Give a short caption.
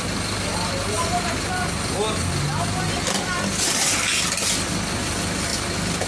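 Bus engine idling steadily, heard from inside the bus with its door open.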